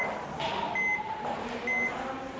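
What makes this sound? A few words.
patient monitor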